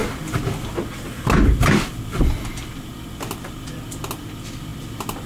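Scattered handling noises: one solid thump about a second in, a couple of softer knocks just after, then a few light clicks.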